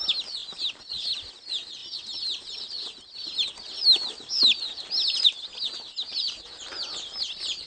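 A brood of day-old Freedom Ranger chicks peeping constantly: many short, high peeps, each sliding downward in pitch, overlapping into a continuous chorus.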